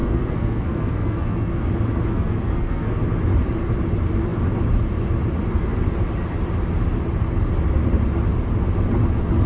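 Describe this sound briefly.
Car driving at a steady speed: continuous low road and engine rumble.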